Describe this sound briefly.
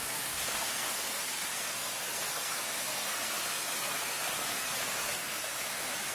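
Mountain stream rushing over rocks, a loud steady hiss of running water from a small cascade and rapids.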